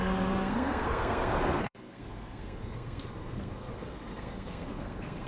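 Passing motor traffic with a steady engine tone that rises in pitch about half a second in, then, after a sudden cut, quieter city street ambience with small birds chirping now and then.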